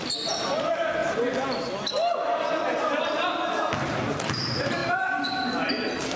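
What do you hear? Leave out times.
Basketball game in a gym: a ball bouncing on the floor, short knocks, and players' voices calling out, all echoing in the large hall.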